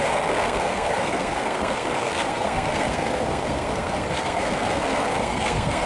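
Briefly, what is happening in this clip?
Small waves of the Baltic Sea washing and sloshing among floating ice floes at the shoreline: a steady rushing with scattered small clicks.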